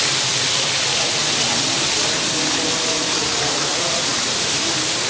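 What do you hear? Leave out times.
Steady, even hiss with no breaks or events, plus faint murmuring in the background.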